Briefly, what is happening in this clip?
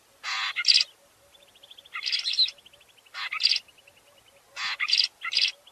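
Somali fiscal (Lanius somalicus) calling.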